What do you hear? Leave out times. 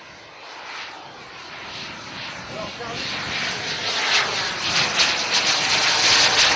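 The twin JetCat P200 turbojets of a Colomban Cri-Cri jet flying past.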